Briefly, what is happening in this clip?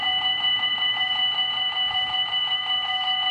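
Level-crossing warning bells ringing rapidly as the crossing activates ahead of an approaching train.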